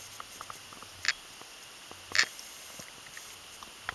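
Footsteps crunching and rustling through dry grass, with irregular small clicks and two louder brushing rustles about one and two and a half seconds in.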